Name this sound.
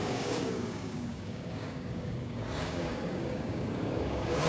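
motorcycle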